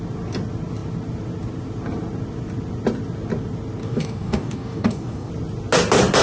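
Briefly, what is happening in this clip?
Metal clicks and knocks as the waffle maker's lower plate assembly and its fittings are handled, scattered through.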